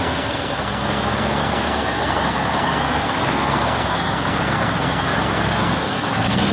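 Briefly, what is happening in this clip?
Heavy off-road trial truck's diesel engine running and revving.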